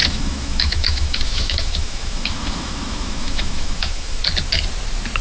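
Computer keyboard typing: short, irregular key clicks in quick runs and pauses.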